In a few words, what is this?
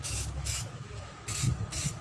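spray paint can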